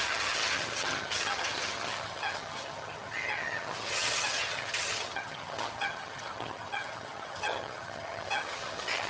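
Splashing water as a common snipe bathes in the shallows, in short irregular bursts with a flurry near the end. A bird calls in short, evenly spaced notes, about two a second, through the middle.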